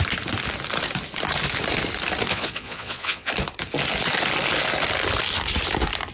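Thin clear plastic bag crinkling as hands rummage through it and pull out small plastic packets of diamond painting drills, loudest about three and a half to five and a half seconds in.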